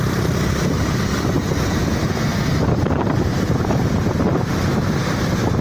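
Steady wind rushing over the microphone on a moving motorcycle, with the engine running underneath.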